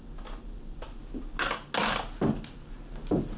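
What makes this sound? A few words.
footsteps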